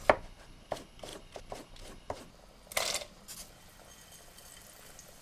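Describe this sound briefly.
Kitchen cooking sounds. A run of light taps and clicks comes first.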